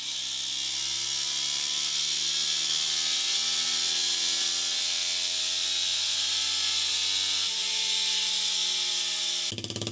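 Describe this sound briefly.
Suzuki GSX-R 125's single-cylinder engine through its stock exhaust, revving up through the gears.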